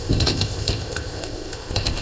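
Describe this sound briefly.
Spatula stirring freshly popped popcorn in a nonstick pan: irregular scrapes, rustles and light knocks against the pan.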